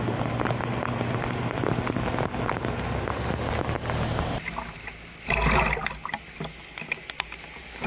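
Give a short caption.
Cars driving through flood water over a road, their tyres throwing up sprays and wakes of water.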